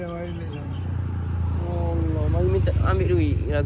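An elderly man speaking haltingly, over the low rumble of a motor vehicle engine that grows louder from about a second in.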